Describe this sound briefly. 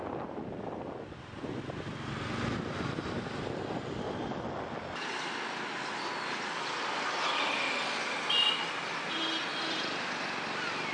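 Road and wind noise from riding in a car through light traffic.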